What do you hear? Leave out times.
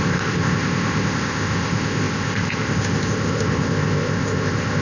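Steady low background noise of a working auto repair shop.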